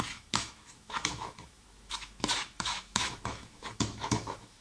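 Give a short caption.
Metal spoon stirring homemade slime in a clear plastic tub: many irregular clicks, taps and scrapes of the spoon against the tub as the sticky mixture is worked.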